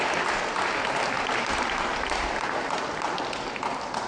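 Audience applauding, a dense patter of many hands clapping that dies away over the last couple of seconds.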